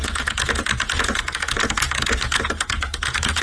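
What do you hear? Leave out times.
Fast, continuous typing on a Rapoo V500 mechanical keyboard with Kailh Yellow linear switches, rapid keystroke clacks broken by a few brief pauses. The keystrokes sound uneven from key to key, which the reviewer puts down to the switches' inconsistent spring weighting.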